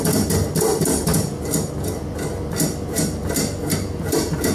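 Metal nut spun by hand along a steel threaded rod: a quick, irregular run of light metallic clicks and ticks.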